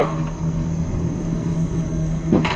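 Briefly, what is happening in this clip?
Alpine coaster sled rolling down its rail.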